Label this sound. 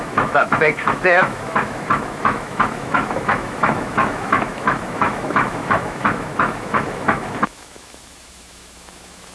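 voice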